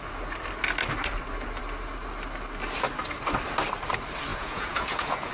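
Steady low hum of a car's cabin with the car stopped, broken by a scattering of sharp clicks and knocks. The sound cuts off suddenly near the end.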